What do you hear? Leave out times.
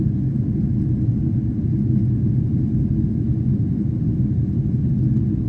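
Steady low rumble of jet airliner cabin noise in cruise flight: engine and airflow noise heard inside the cabin.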